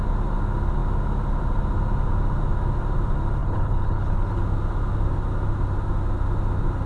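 Heavy truck's diesel engine heard from inside the cab, a steady low drone as the loaded truck descends a grade held back by the engine brake.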